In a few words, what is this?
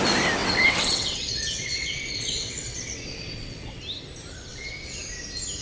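birds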